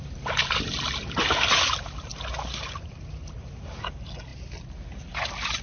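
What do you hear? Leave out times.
A cow wading in shallow muddy water, its legs splashing and sloshing in a string of short bursts.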